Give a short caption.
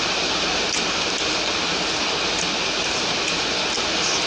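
A person eating rice and meat by hand.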